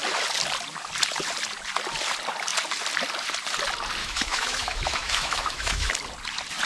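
Shallow stream water running and splashing, with irregular sloshes as someone moves in the water among the rocks. A low rumble joins about three and a half seconds in.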